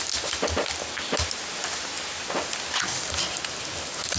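Scattered small clicks and taps from fingers working the display signal-cable connector and its adhesive sticker on the back of a laptop LCD panel, with a quick run of clicks near the end.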